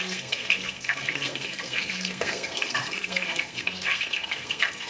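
Hot oil sizzling with fine crackling in a pan after a first fry of potato fries, with a few light taps of a steel slotted spoon against a steel plate.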